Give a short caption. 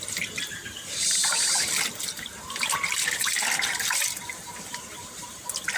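Water splashing and dripping in a plastic bucket as a chicken is dipped and rinsed in a lice-killing solution.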